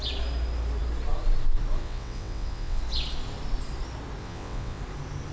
Mannheim, Deutschland - Schwalben Srasse Müllabfuhr Fahrrad
morning street sounds neckarstadt west july
Mannheim, Germany, 22 July 2016